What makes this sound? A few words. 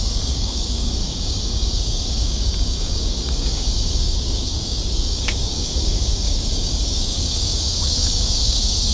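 insects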